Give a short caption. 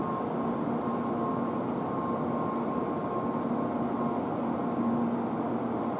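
Steady hum and noise of a Kyushu Shinkansen N700-series train at the platform, with a faint whine at a constant pitch that comes and goes.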